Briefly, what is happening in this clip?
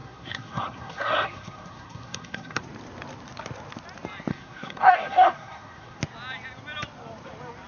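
Soccer players shouting brief calls across the pitch during play.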